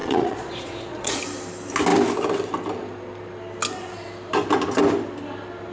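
Metal spoon and chicken pieces knocking against a metal cooking pot (degchi) of hot water, as the chicken is put in and moved about. About seven sharp clinks and knocks, irregularly spaced, each with a short ring from the pot.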